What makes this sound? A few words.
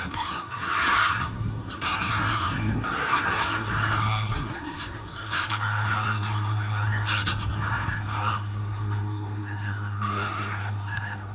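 goose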